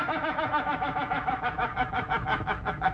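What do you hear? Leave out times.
A man laughing heartily and at length, a quick run of 'ha-ha' pulses.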